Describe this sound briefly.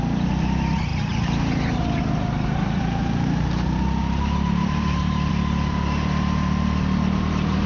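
Indoor racing go-kart's small petrol engine running hard, heard close from the kart itself.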